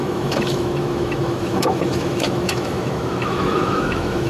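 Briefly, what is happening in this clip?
Inside a car moving slowly: a steady low hum in the cabin, broken by a string of about eight sharp clicks and rattles.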